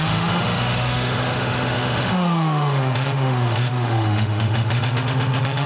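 Car engine running and being revved, its pitch holding, then dropping a little after two seconds in and rising and falling again, with a fast light ticking in the second half.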